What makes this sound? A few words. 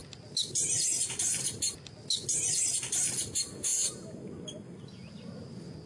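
monkey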